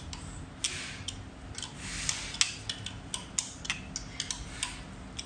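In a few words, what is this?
bolt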